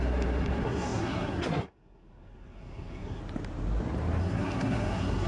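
Outdoor street noise on a snowy night: a low rumble of a car driving past on the road. A single sharp click about one and a half seconds in, after which the sound drops out and slowly builds back up.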